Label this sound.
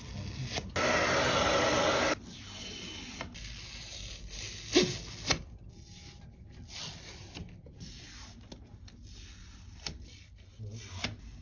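hair dryer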